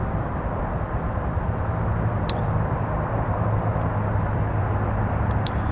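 Steady low rumble of outdoor background noise, with a few brief faint clicks about two and a half seconds in and again near the end.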